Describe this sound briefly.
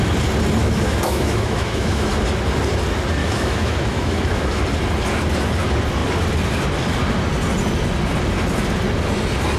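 A freight train of hopper cars rolling past, its wheels on the rails making a steady, loud, low noise.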